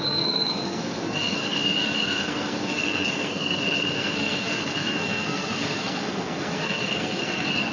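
Factory machine-shop noise from a running CNC crankshaft grinding machine and machining line: a steady mechanical hum overlaid with high-pitched squealing whines that start and stop, with a short low thud near the end.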